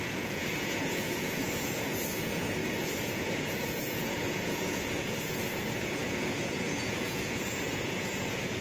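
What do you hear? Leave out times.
Freight train of open wagons, some loaded with coal, rolling past at a level crossing: a steady, unbroken noise of steel wheels running on the rails.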